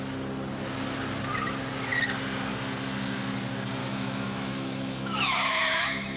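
Security van driving off with its engine running, then tyres squealing hard about five seconds in as it brakes, with a shorter squeal near the end.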